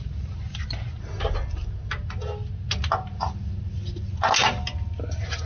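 Torque wrench working the bolts on a truck's rear differential cover: scattered light ratchet ticks and small metal knocks, then a sharp double click about four seconds in, the wrench signalling that a bolt has reached its set torque. A low steady hum underneath.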